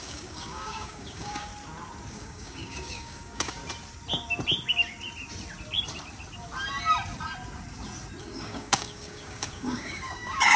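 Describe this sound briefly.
Chickens clucking and small birds chirping around a farmyard, with scattered sharp snaps and chops as a machete trims grass stalks.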